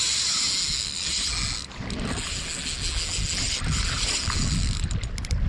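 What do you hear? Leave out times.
A Daiwa Fuego 3000 LT spinning reel being cranked to retrieve a surface lure, its gears and rotor whirring.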